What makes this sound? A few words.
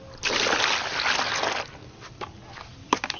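pouring water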